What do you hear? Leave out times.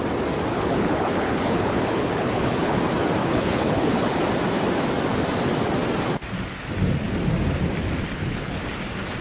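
Steady rushing of falling water.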